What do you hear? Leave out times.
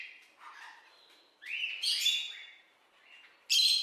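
Rainbow lorikeet calling.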